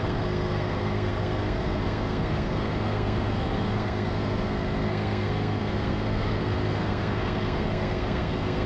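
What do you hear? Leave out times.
Engine of a motor tricycle, a motorcycle with a sidecar, running steadily while under way. It makes a constant low drone with road noise.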